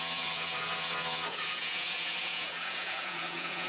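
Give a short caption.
Handheld power rust-removal tool running against the rusty inner wheel-arch sheet metal, stripping it back to clean metal. It is a steady, pitched machine whine with a hiss.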